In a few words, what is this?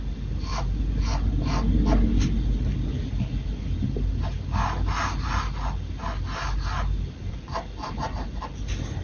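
pencil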